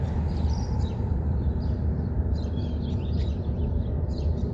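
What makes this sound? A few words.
bird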